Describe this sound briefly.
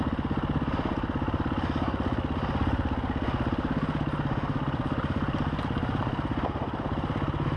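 KTM EXC-F 350 four-stroke single-cylinder enduro engine running steadily under load over a rocky trail climb, heard close from an onboard camera.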